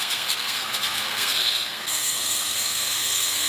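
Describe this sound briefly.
Angle grinder with a grinding disc grinding the steel axle tube of a Ford 8.8 rear axle housing.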